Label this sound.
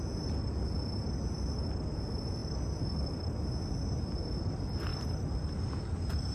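cricket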